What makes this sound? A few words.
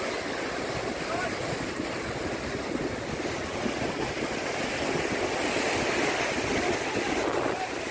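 ocean surf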